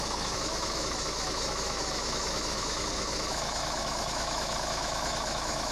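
Tour coach's engine idling, a low, steady rumble.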